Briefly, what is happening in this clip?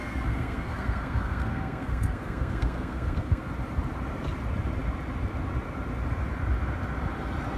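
Steady low roadside traffic noise with a few faint clicks.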